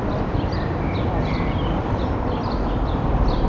Berlin: Vermessungspunkt Friedel- / Pflügerstraße - Klangvermessung Kreuzkölln ::: 10.06.2011 ::: 19:05
Berlin, Germany, 10 June 2011, ~19:00